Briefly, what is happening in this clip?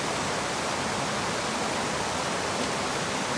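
Steady rushing of a creek's flowing water.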